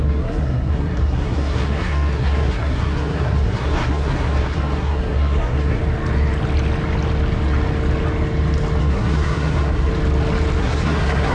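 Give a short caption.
Wind buffeting the microphone over a steady low engine hum from out on the water.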